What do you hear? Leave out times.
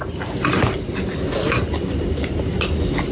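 Close-up chewing and wet mouth sounds of eating fatty pork belly curry with rice: a steady run of small sticky smacks and clicks.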